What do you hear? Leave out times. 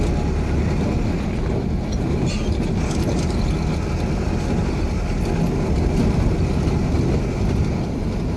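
Engine and road noise heard from inside a moving vehicle's cabin.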